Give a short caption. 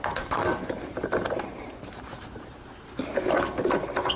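Ratchet wrench running lug nuts onto a wheel.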